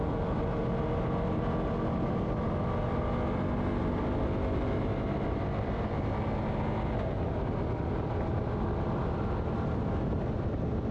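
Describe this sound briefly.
Honda FourTrax Foreman ATV engine running at cruising speed on pavement.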